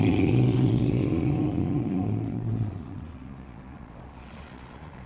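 Diesel freight locomotive engine running with a loud, steady low drone that dies away about three seconds in. After that only the rumble of freight cars rolling on the rails is left.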